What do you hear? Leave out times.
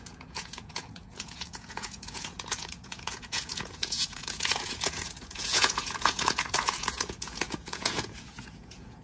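Foil wrapper of a Panini Mosaic baseball card pack being torn open and crinkled.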